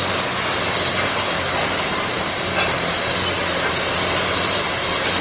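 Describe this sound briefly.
Heavy diesel demolition machinery running steadily with a low drone.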